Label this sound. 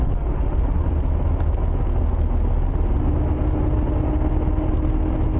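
car interior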